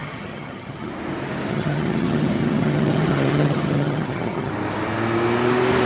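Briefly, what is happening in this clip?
Road traffic on a city street.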